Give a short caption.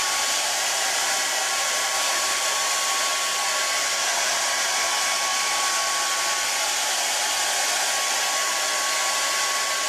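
Handheld hair dryer running steadily while blow-drying hair: an even rush of air with a thin, constant whine from its motor.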